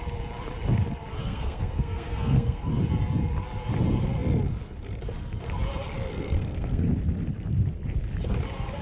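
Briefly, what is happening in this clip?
Mountain bike rolling fast down a grassy singletrack, with wind and trail rumble on the camera microphone and jolts from bumps. Over it, a steady high buzz from the rear freehub ratchet while coasting; it sags in pitch and cuts out several times as the bike slows or the rider pedals.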